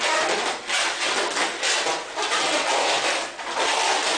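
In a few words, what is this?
balloon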